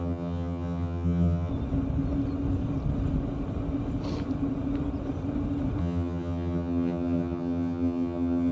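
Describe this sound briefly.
Steady rolling road noise from a bike riding along an asphalt road: tyre noise with a constant low hum.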